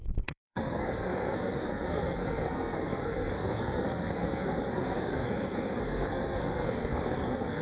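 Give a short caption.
Muffled low knocks and rumble from a camera held underwater.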